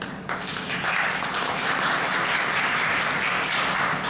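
Audience applauding: a few scattered claps that swell into full applause about a second in, still going strong near the end.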